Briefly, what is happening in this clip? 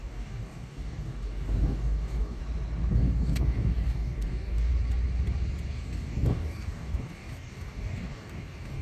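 Engine and road noise of an RV heard from inside its cab while driving slowly through town: a steady low rumble that swells and eases.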